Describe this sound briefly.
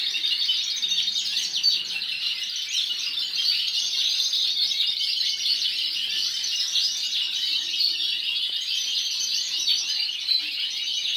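Many domestic canaries singing and chirping at once in a dense, unbroken chorus of rapid trills.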